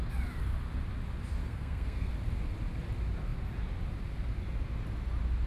高雄公園, Kaohsiung City - Walking through the park
Walking through the park, Aircraft flying through, Traffic Sound
Kaohsiung City, Taiwan